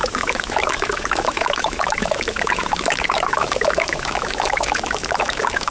해빙강 thawing rivulet
...ice melt flows beneath a frozen rivulet